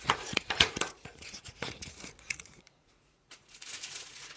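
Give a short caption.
Parchment paper crinkling and rustling under hands rolling and shaping bread dough on a metal baking sheet.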